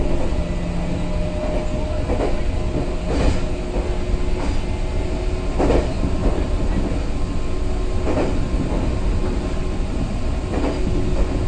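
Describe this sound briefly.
Meitetsu 6000 series electric commuter train running.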